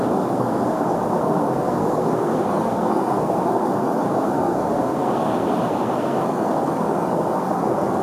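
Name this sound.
background rumble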